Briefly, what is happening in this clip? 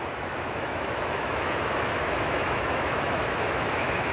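Shinkansen bullet train passing at speed.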